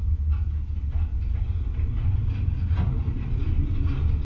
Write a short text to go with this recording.
metallic fence quarding falloow deers territory. a pair of diy contact microphones.